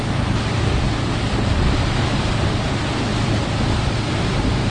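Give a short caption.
Shetland Sheltie motorboat running at speed under its outboard motor: a steady low engine drone under heavy wind buffeting on the microphone and the rush of water off the hull and wake.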